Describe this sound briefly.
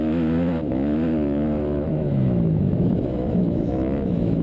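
Motocross bike engine, heard from a camera mounted on the bike, revving hard at race pace. The pitch climbs through each gear and drops off at the shifts and corners, over and over.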